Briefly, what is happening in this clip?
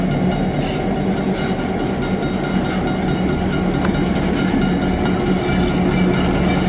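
Diesel locomotive running as a slow train approaches, with a steady low engine drone and a thin high whine, growing gradually louder. A few light clicks are heard along the way.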